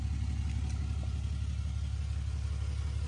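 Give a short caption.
Truck engine idling steadily while it warms up, a loud, even low hum.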